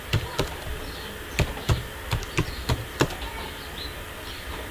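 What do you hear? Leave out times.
Typing on a computer keyboard: a run of irregularly spaced keystroke clicks as a sentence is typed, over a steady low hum.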